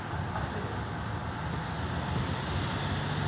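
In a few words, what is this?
tram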